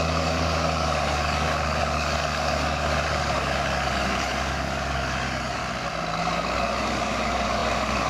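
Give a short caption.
John Deere 7810's six-cylinder turbo-diesel engine running steadily under load while pulling a five-furrow reversible plough through the soil.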